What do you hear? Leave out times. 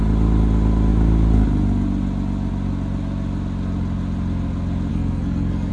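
2008 Porsche Boxster Limited Edition's flat-six idling after a cold start, heard at the exhaust.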